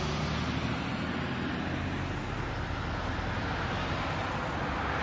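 Steady dashcam engine and road noise from a car driving in traffic, with tyre hiss on a wet road and a city bus running close alongside.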